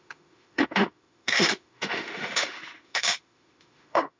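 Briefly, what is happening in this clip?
Makeup products and their cases clicking and clattering as they are picked up, shuffled and set down: a string of sharp knocks.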